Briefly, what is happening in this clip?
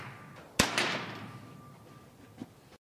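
A Ruger 10/22 rifle fitted with a TAC Hammer bull barrel, firing .22 LR at a range.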